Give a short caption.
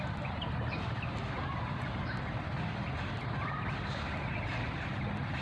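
Steady low outdoor rumble with a few faint, short high chirps scattered through it.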